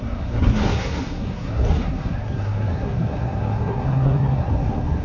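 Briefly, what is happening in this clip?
City bus engine running and cabin rumble as the bus drives along, heard from inside the passenger cabin.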